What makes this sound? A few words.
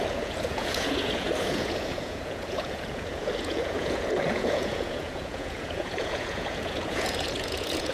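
waves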